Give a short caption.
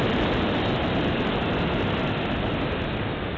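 Large RC model airplane's engine and propeller heard from a wing-mounted camera, running steadily at high throttle with wind rushing over the microphone.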